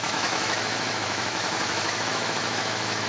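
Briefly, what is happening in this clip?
Chevy 350 small-block V8 in a Farmall H tractor running roughly through tall open exhaust stacks on its first start after sitting for years, with a lot of popping. It runs very poorly, which the owner thinks sounds timing-related or like a valve down.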